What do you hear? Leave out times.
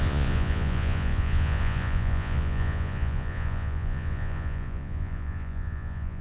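Jet airliner engine noise.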